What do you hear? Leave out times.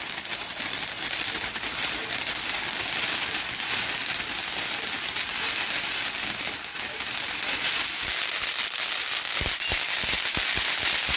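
Santan Fireworks FW190 ground fountain burning.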